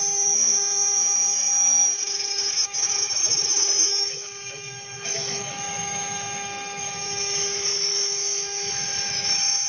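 High-speed spindle of a mini CNC engraving machine whining steadily as a small end mill cuts into a metal plate, a high whine over a steady lower hum. It drops quieter for about a second near the middle, then picks up again.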